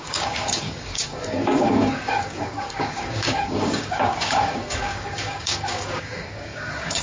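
Metal spatula stirring a watery curry in a steel kadai, with light, irregular taps and clinks of the spatula against the pan.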